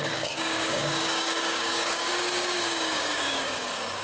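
Electric hand mixer running steadily, its twin steel beaters whipping chilled cream in a steel pot, with a steady motor whine. There is a brief click about half a second in. Toward the end the whine sinks in pitch and level.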